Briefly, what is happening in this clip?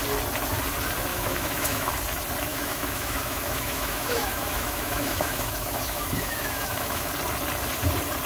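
Steady hiss and low rumble of a pot of sliced onions, carrots and sweet peppers cooking on the stove, with a few faint clicks.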